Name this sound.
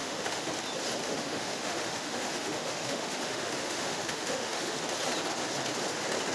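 rain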